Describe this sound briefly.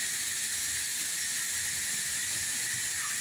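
Steady rushing hiss of water pouring over a dam's spillway and rocks.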